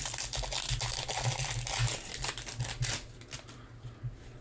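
Foil wrapper of a trading-card pack being torn open and crinkled, a dense crackling for about three seconds that then dies down.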